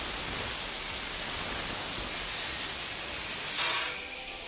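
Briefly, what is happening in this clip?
A loud, steady machine noise: a rushing hiss with a high, steady whine.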